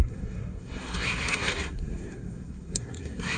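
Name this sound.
fishing reel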